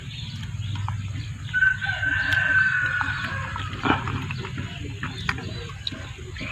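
A rooster crowing once, a long held call starting about one and a half seconds in, with a few sharp clicks of someone eating juicy fruit afterwards.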